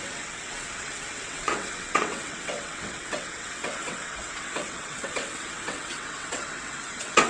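A steady hiss with a series of short clicks and knocks, about one or two a second, the loudest ones about two seconds in and near the end.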